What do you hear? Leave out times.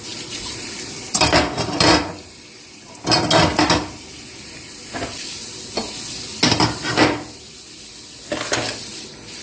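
Gas-stove grates and burner parts being washed in a kitchen sink: repeated metal knocks and clatters against the sink under a steady hiss of running tap water.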